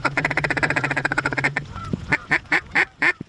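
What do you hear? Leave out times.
Hunter's mallard duck call blown close by.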